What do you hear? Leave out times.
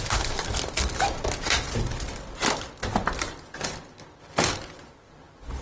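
Cardboard trading-card hobby boxes being handled and unwrapped: crinkling and tearing of their plastic shrink-wrap, with light knocks of the boxes on the table.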